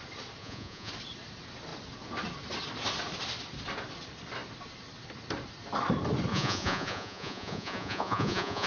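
Steady mechanical clatter and hiss with scattered knocks. A louder clunk and rattle about six seconds in, as the lid of a Kegel Pin Shine pin-cleaning machine is lifted open.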